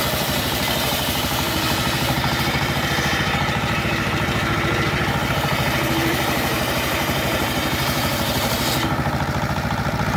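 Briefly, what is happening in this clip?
Single-cylinder stationary diesel engine running steadily, driving a table circular saw.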